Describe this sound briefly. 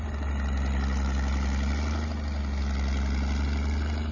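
Crawler dozer engine working under load, its pitch sagging and picking back up several times as it is throttled up and eased off, louder in stretches.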